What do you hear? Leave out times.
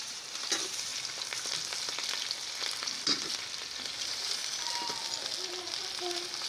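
Sliced onions, tomatoes and peppers sizzling in hot oil in a metal kadhai, stirred with a metal spatula that scrapes and clicks against the pan again and again.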